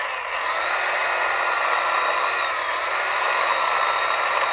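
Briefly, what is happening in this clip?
McCulloch Electramac 35 ES electric chainsaw (230 V, 1.4 kW motor) running and cutting through logs, its motor whine sagging in pitch as the chain bites into the wood.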